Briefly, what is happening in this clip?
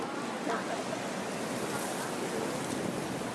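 Steady background noise with faint, indistinct human voices mixed in, without clear words.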